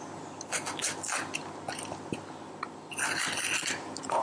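Small kitchen knife cutting into a crisp green bell pepper half on a plastic cutting board, trimming away the core and seeds: irregular short crunches and scrapes, with one sharp knock a little past halfway and a quick run of crunches after about three seconds.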